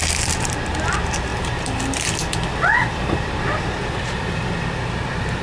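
Trading cards clicking and sliding against each other as a pack is flipped through by hand, over a steady low hum. A short rising chirp about two and a half seconds in.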